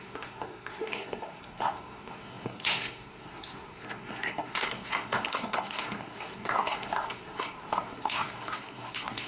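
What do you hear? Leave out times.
Scattered soft clicks and taps as two golden retrievers move about on a hardwood floor.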